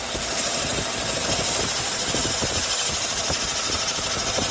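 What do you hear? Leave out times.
Wood lathe spinning a maple bowl blank while a bowl gouge cuts into it: a steady rushing hiss of the cut over a fast, rough rattle.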